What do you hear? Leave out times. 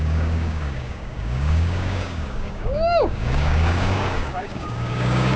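Off-road 4x4 engines revving up and down over and over while crawling a rock trail, with indistinct voices of spotters in between.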